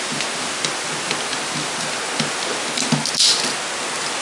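Small screwdriver driving screws into the metal side bracket of a laptop LCD panel: faint scattered clicks and ticks, with a few sharper clicks about three seconds in.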